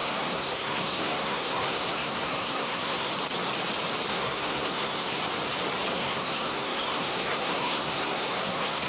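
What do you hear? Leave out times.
Steady rain falling into a puddle, a constant even hiss with individual drops ticking here and there.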